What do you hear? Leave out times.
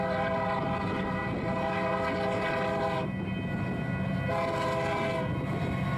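Union Pacific SD70M diesel locomotive's air horn sounding a grade-crossing signal: a long blast, a short blast.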